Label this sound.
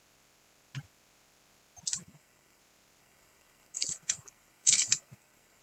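tennis ball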